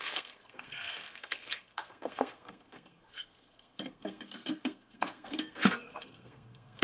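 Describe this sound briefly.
Hands handling an airbrush paint booth's case and fitting its plastic exhaust duct flange into place: a string of plastic clicks and knocks.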